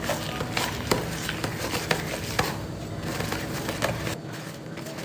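A pencil stirring thick, sticky glue slime in a plastic bowl: irregular scraping and clicking as it knocks and drags against the bowl.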